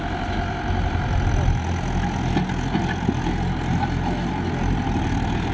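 Swaraj 843 XM tractor's three-cylinder diesel engine running with a steady note.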